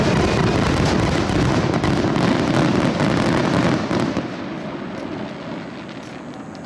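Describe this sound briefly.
Aerial fireworks going off.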